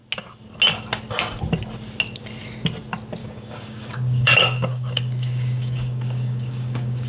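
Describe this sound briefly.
Wooden rolling pin knocking and rolling on a floured wooden board as a small ball of dough is pressed and rolled flat: a string of sharp wooden knocks and clatters.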